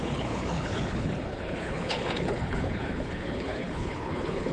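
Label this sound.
wind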